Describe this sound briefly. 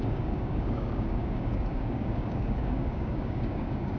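Steady rumble of a moving car, heard from inside the cabin.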